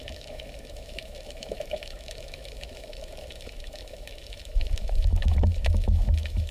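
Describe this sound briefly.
Underwater camera plunged into the sea.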